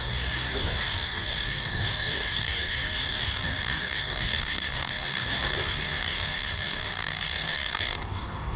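Fly reel's click-and-pawl drag buzzing steadily as a hooked trout runs and pulls line off, cutting off suddenly about seven and a half seconds in.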